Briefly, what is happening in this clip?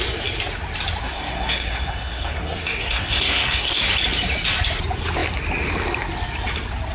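Outdoor ambience: birds singing in short repeated phrases over a low steady rumble of wind on the microphone, with a few faint clicks.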